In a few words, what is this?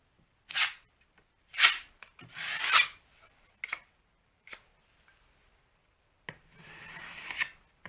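filling knife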